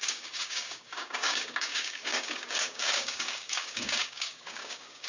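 Mylar bag and the foil seed packets inside crinkling and crackling as they are pulled out and handled, in quick, irregular rustles.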